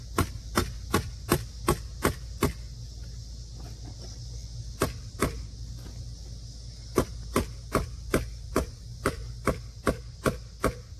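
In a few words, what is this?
hammering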